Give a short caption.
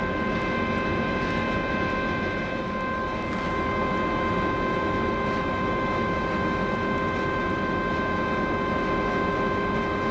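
The Silja Symphony cruise ferry's engines and machinery running steadily as the ship leaves the quay: a constant rumble with a steady multi-tone whine over it.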